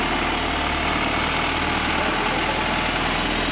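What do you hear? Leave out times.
Old farm tractor's engine running steadily with a low rumble while the tractor is driven slowly.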